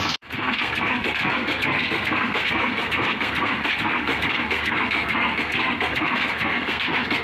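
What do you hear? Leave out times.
Old Ruston Hornsby horizontal diesel engine running at a steady speed, its flywheels turning, with a fast, even beat.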